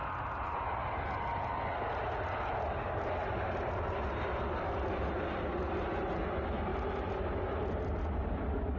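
Airbus A321's twin jet engines at takeoff thrust as it accelerates down the runway and rotates near the end, a loud steady rumble whose pitch slowly falls as it passes.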